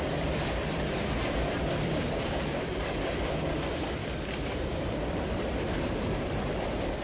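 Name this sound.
freight train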